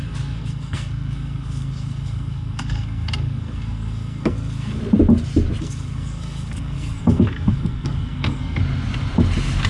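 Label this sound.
metal tools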